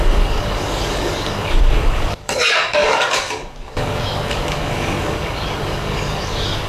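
Metal serving spoon scraping and clinking against a wok and a stoneware plate as stir-fried fish is dished out, in a few short clattering bursts in the first half.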